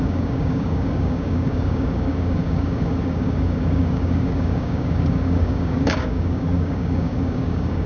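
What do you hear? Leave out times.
Steady, loud low hum and drone of running machinery, unchanging throughout.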